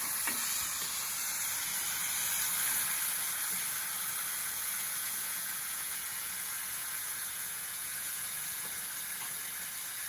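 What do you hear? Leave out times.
Chicken fajita strips and sliced peppers sizzling in hot cast iron skillets.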